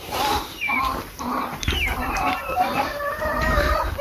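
Domestic chickens clucking faintly, a scatter of short calls through the whole stretch, with a few higher chirps mixed in.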